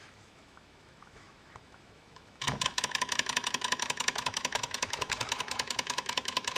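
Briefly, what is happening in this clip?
Pre-1910 Bing Stirling hot-air engine running, its piston and linkage clattering in a rapid, even ticking.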